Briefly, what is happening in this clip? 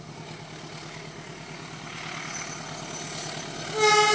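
Diesel locomotive approaching on an Indonesian main line. Its horn sounds one short blast.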